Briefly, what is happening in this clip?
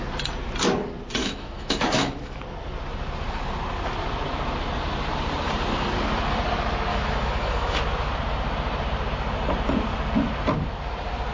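Semi truck's diesel engine idling steadily with a low rumble.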